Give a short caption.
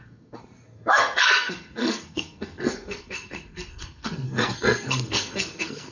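Yorkie puppy barking in short, sharp, high-pitched barks.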